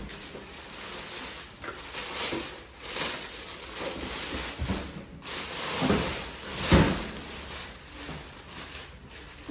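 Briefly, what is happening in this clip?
Rustling, scraping and a few dull knocks of packaging and appliance parts being handled during an unboxing.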